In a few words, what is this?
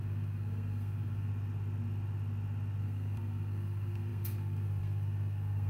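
hum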